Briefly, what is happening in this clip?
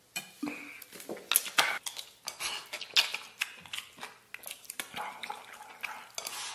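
Chopsticks clicking and scraping against a ceramic bowl as rice is stirred and shovelled up, with chewing between.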